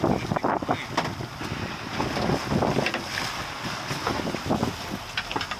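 Wind buffeting the microphone in irregular gusts over the rush of water along a boat's hull.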